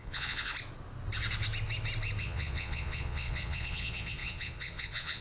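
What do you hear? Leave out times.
Caged cucak ijo (green leafbird) singing in repeated bouts of rapid, harsh chattering trills with short pauses between them, filled with mimicked sparrow chatter.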